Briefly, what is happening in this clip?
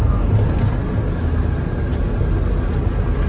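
Airport crash fire truck driving slowly, its diesel engine and cab giving a steady low rumble heard from inside the cab.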